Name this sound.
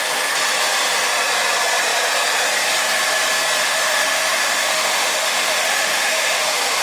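hair dryer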